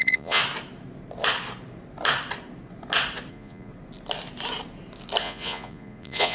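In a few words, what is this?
chopping and frying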